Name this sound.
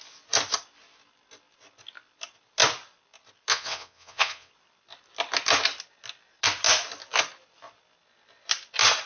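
laptop casing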